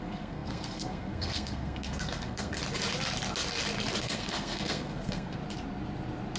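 A beaded jewellery set being handled: rapid light clicks and rattles of beads and metal pieces, thickest in the middle, with one sharper click about three seconds in.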